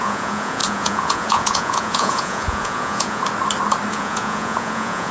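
A quick run of irregular light clicks and taps, a dozen or so over about three seconds, over a faint steady hum.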